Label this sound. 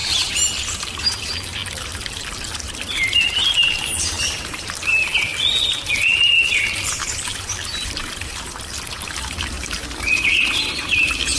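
birds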